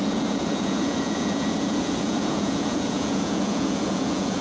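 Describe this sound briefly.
Thameslink Class 700 electric multiple unit standing at the platform, its onboard equipment humming steadily.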